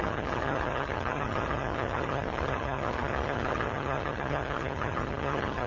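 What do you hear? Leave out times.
Farm tractor engine idling steadily.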